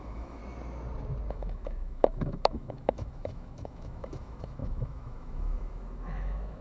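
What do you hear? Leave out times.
Low, steady rumble of a car's engine and tyres heard from inside the cabin as the car drives slowly.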